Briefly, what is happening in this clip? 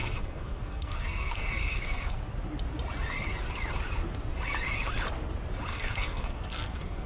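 A steady low rumble of wind on the microphone.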